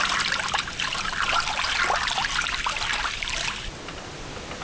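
Thin masala of tamarind water and ground spices being stirred in a large metal pot, a wet sloshing and dribbling that cuts off suddenly about four seconds in.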